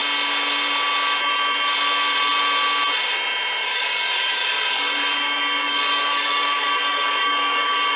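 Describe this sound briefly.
CNC machining center drilling a metal plate: the spindle and drill cutting, with steady whining tones.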